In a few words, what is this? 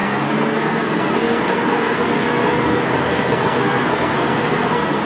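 truck engine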